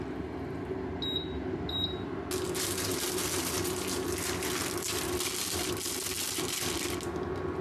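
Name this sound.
plastic bag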